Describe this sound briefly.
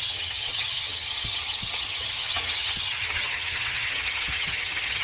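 Pieces of seasoned oxtail sizzling hard as they hit the hot pot to brown.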